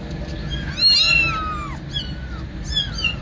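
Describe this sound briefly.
Kitten mewing over and over in thin, high calls that rise and fall.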